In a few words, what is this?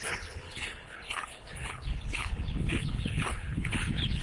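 footsteps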